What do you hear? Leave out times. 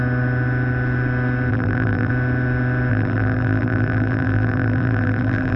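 Skywalker 1680 RC plane's electric motor and propeller whining steadily in flight, over a low rush of wind.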